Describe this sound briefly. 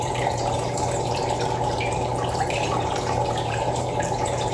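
Aquarium filter outflow trickling and dripping into the tank water, steady throughout, over a constant low hum.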